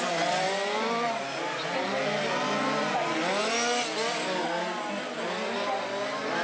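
Several 1:5-scale RC race cars' small two-stroke petrol engines revving together as they lap the track. Their overlapping pitches keep rising and falling with throttle and braking.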